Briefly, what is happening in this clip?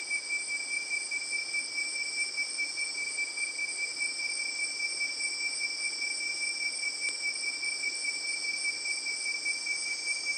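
Night insect chorus of crickets trilling steadily: several unbroken high-pitched tones at different pitches, with one clear lower tone beneath them.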